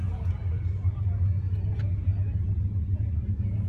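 A steady low rumble with faint voices in the background, and a single light click about two seconds in.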